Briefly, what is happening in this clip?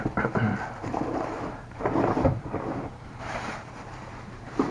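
Thin plastic bag being crumpled and rustled in the hands, in four short bursts.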